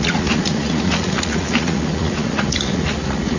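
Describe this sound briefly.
Close-up biting and chewing of leafy greens eaten with chopsticks: a scatter of small crunches and mouth clicks over a faint steady low hum.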